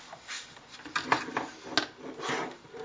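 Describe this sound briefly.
Handling noise from the opened plastic speaker base and its power cable being moved about.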